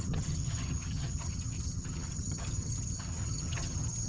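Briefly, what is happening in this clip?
Steady high-pitched insect chorus over a low rumble, with scattered knocks and clicks.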